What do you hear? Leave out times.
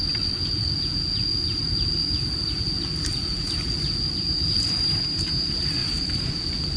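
Outdoor ambience: a steady high insect drone over a low rumble of wind on the microphone.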